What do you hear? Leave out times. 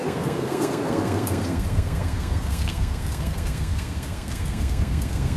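Steady rain.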